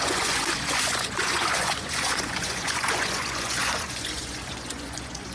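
Water splashing and pouring off a mesh net as it is hauled up out of the water, busiest for the first four seconds and then settling to a trickle.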